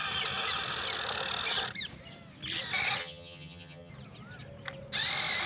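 Small electric motor and gearbox of a radio-controlled toy tractor whining steadily as it drags a cultivator through dry soil. The whine drops away briefly about one and a half seconds in, and again for about a second from three and a half seconds in.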